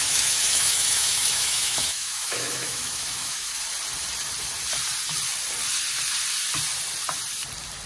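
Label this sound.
frying meat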